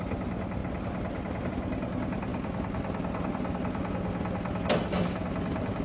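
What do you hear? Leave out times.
The single-cylinder diesel engine of a towable concrete mixer and hoist running.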